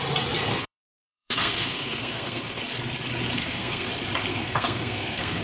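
Steaks sizzling in cast iron skillets, a steady hiss that cuts out for a moment about a second in, then carries on; a couple of light clinks near the end.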